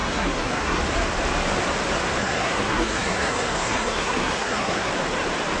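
River rapids rushing around wooden bridge pilings: a steady, even rush of white water.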